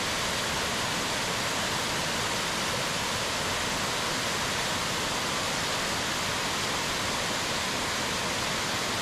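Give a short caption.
A waterfall rushing: a steady, unbroken wash of falling water that does not change.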